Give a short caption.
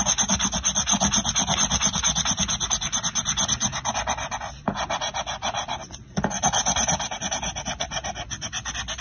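Colored pencil scratching rapidly back and forth on notebook paper, shading in an area, in long runs broken by several short pauses.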